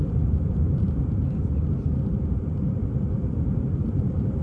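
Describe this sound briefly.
Steady low rumble inside the cabin of an Airbus A319 seated behind the wing, from its engines and airframe, holding level with no rise.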